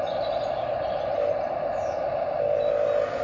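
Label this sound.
RC vehicle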